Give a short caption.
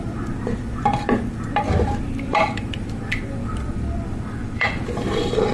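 Wooden spoon stirring and scraping thick bottle gourd curry in a pressure cooker pot, with scattered knocks of the spoon against the pot.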